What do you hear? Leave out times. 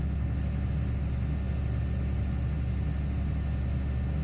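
Tractor's diesel engine running at a steady speed, an even drone that doesn't change.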